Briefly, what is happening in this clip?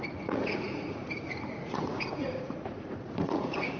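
Tennis rally on a hard court.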